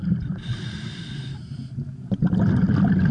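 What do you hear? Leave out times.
Scuba diver breathing through a regulator underwater.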